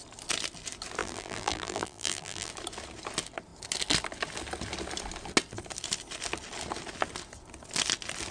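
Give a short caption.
Blocks of plain gym chalk (magnesium carbonate) crushed and crumbled in bare hands: continuous crunching and crackling with many sharp snaps as the blocks break apart into powder.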